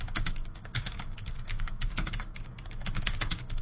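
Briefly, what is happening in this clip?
Computer keyboard typing.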